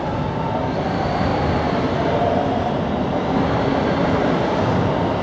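Steady background rumble with faint, drawn-out whining tones over it.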